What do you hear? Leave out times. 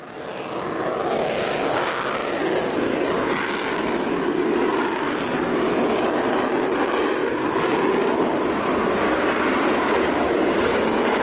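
Twin J79 turbojet engines of a JASDF F-4EJ Kai Phantom II running loud and steady as the jet taxis.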